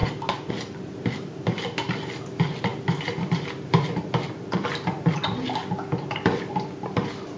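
A knife stirring gelatine powder into cold water in a plastic jug, faintly tapping and scraping against the jug in small irregular clicks.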